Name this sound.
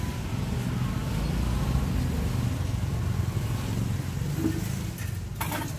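vehicle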